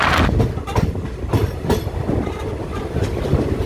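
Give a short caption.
Express passenger train running, heard from the coach: a loud, steady rush of wheels on rails and wind.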